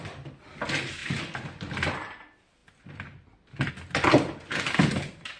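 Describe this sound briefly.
Parts of a disassembled plastic box fan being handled on a work board: irregular clatter, knocks and rubbing of the plastic housing, motor and wiring, in bursts with short pauses.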